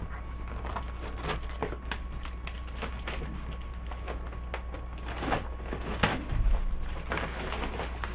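Clear plastic shrink wrap crinkling and crackling in irregular bursts as it is pulled off a foam parts tray, with a dull bump about six and a half seconds in.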